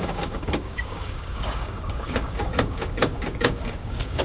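Irregular clicks and knocks of switches and levers being worked in the cab of a Spryte tracked over-snow vehicle, over a faint low rumble.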